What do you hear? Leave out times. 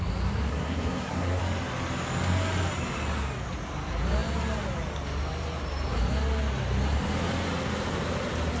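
Cat 966K wheel loader's C13 diesel engine running as the machine drives and manoeuvres.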